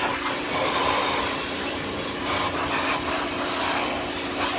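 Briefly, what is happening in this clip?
Giraffe Tools Grand Falls 2200 PSI pressure washer running, its wand spraying a hissing jet of water onto a car wheel and tire, with a steady motor hum underneath.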